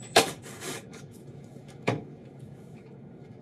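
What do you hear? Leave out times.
Scattered small clicks and knocks of hands and tools working on wiring at a metal electrical box.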